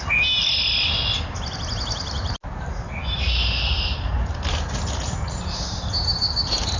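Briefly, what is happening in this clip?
Small songbirds chirping.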